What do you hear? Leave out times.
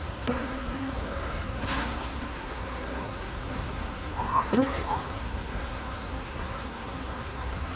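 Steady humming buzz of a honeybee swarm as the bees walk up off a sheet into a new hive.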